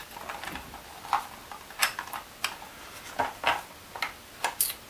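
Light wooden clicks and taps, about a dozen at irregular intervals, from a thin laser-cut plywood ambulance model being handled as its gurney is slid in and out of the back.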